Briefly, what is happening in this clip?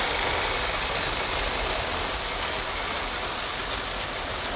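Vintage Märklin model train running on metal M-track: a steady rattling run of wheels and motor.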